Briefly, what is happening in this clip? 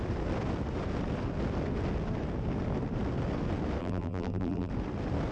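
Steady wind rush on the microphone and road noise of a motorcycle cruising at highway speed, with the bike's engine buried in the noise.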